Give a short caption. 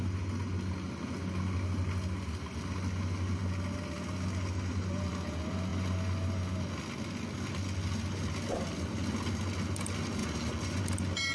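Kubota DC-70 combine harvester's diesel engine running steadily under load while harvesting rice, a deep even drone.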